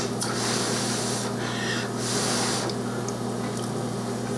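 A person blowing on a hot bite of fried salmon patty to cool it: two breathy puffs, each about a second long, in the first three seconds, over a steady low hum.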